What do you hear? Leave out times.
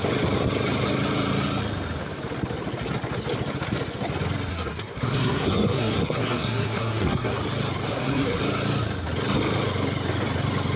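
Motorcycle engine running while the bike is ridden over a rough dirt track, the revs rising and falling with the throttle, with frequent knocks and rattles from the bumps.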